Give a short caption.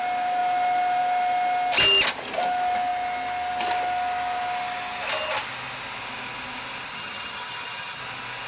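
Xerox A Color 935 colour copier running with its covers off.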